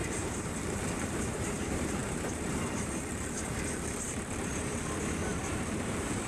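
Old tractor's diesel engine running steadily as it is driven, heard up close from the seat.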